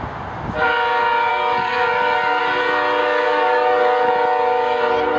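Canadian Pacific diesel locomotive's air horn sounding one long blast, several tones together as a steady chord. It starts about half a second in and holds for nearly five seconds.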